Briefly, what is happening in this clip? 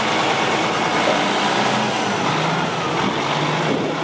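Diesel engine of a 2007 Sterling Acterra flatbed dump truck running steadily at idle. Its tone shifts a little as it drives the hydraulic hoist that tips the flatbed dump body up.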